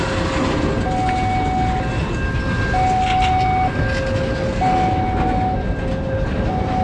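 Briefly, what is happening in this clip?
Railway level-crossing warning alarm sounding: two alternating tones repeating evenly, without a break.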